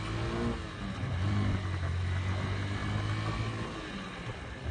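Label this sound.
motorcycle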